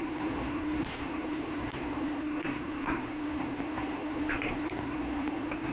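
Scattered light clicks and taps of a kitten's paws and claws on a plastic scratcher toy with a cardboard pad, the sharpest one about one and a half seconds in, over a steady low hum.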